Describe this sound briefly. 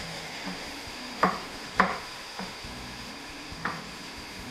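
Green beans, onion and oyster mushrooms sizzling steadily in a stainless steel frying pan, the hiss slowly fading.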